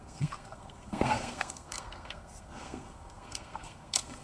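Small water splashes and knocks around a kayak, with a few sharp clicks scattered through; the loudest comes about a second in.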